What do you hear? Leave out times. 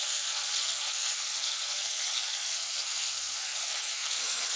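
Steady sizzling of food frying in hot oil in a kadhai on a gas stove.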